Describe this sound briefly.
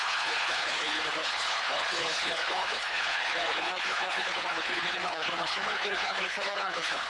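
Arena crowd chanting loudly in a repeated rhythm and cheering at a basketball game, with a basketball being dribbled on the hardwood court.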